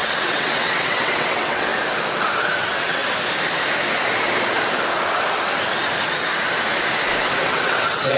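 Several electric RC sprint cars with 13.5-turn brushless motors racing on a dirt oval: a steady hiss of motors and tyres on clay, with faint high whines rising and falling as the cars pass.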